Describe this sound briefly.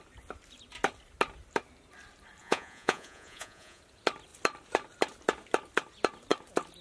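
Cleaver chopping raw chicken on a round wooden log chopping block.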